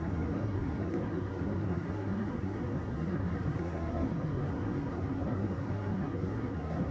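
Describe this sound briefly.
Steady low rumble of a running vehicle, heard from inside the cabin.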